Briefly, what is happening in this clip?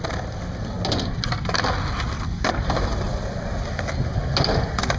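Skateboard wheels rolling on a concrete skatepark, a steady low rumble, with sharp clacks and knocks of the board scattered through, about a dozen in all.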